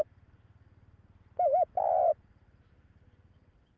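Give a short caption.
Spotted dove cooing.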